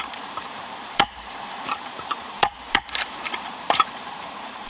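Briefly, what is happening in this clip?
Wooden club striking the handle of a steel chisel as it cuts a notch into a green bamboo tube: sharp, irregular knocks in quick runs with pauses between.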